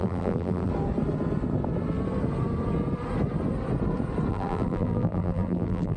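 Wind rushing over the microphone of a camera carried on a moving electric unicycle: a steady, mostly low rush with no breaks.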